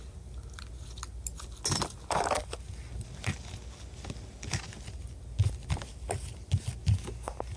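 Slime made from Flarp noise putty softened with hand sanitizer, handled by hand: a wet crackling squish about two seconds in, then a series of sharp pokes with soft thuds as fingers press it on a table.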